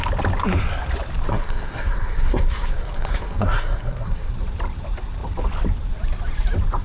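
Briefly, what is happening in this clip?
Choppy water lapping and slapping against a plastic kayak's hull, with a low wind rumble on the microphone and scattered short knocks.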